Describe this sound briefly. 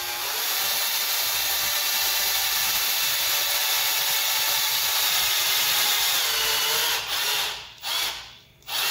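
Cordless drill boring a small hole into a rifle's carbon-fibre composite stock.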